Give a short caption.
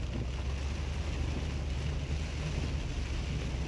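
Heavy rain on a 2006 Ford Freestar minivan, heard from inside the cabin while driving, over a steady low rumble of road noise.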